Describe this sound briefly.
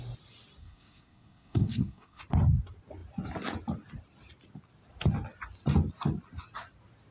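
Paper pages of a thick book being turned and flipped, in scattered rustling bursts with soft knocks of hands and pages on the book.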